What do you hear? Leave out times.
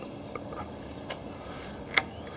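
Spinning rod and reel being handled after a cast: a few light clicks.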